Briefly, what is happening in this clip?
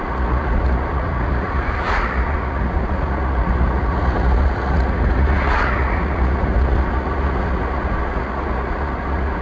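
Steady road and engine noise of a car driving at speed, heard from inside the cabin.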